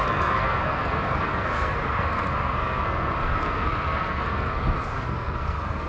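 A steady engine drone over low rumbling wind noise, loudest at the start and fading near the end.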